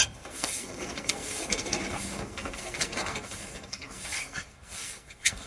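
Cylindrical stone roller dragged over a gravelly earth floor to compact it: a continuous, irregular crunching and grinding of grit with small clicks.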